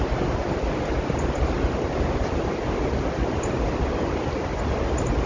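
Wind buffeting the microphone with a steady low rumble, with a few short, high bird chip notes spread through it.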